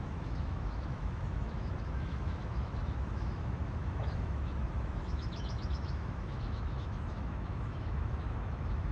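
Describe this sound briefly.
Steady low rumble and hiss of outdoor background noise.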